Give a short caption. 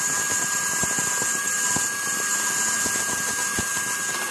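Cordless angle grinder running at a steady high whine while its cut-off disc cuts through the thin steel wires of a fan guard, with small ticks as the wires are cut.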